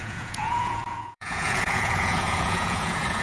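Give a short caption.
Hornby OO gauge model trains running on the layout: a steady low rumble and motor hum with some wheel noise.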